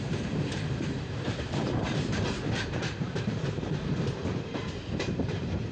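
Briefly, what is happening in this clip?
Passenger train running at speed, heard from an open coach doorway: a steady loud rumble of wheels on rail with clusters of rapid clickety-clack as the wheels pass over the track.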